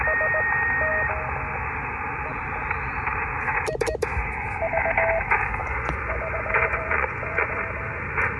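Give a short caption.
SGC SG-2020 shortwave transceiver receiving Morse code: beeped dots and dashes in a steady tone over receiver hiss, with fainter signals at other pitches.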